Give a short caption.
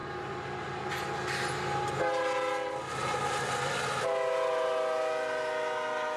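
Diesel freight locomotive horn sounding two long blasts, a short one and a long one, the grade-crossing signal, as the train approaches, its pitch dropping during the last blast as the locomotive passes.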